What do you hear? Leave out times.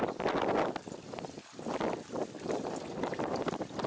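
Liquid herbicide poured from a plastic jug into the plastic chemical tank of a levee-coating machine.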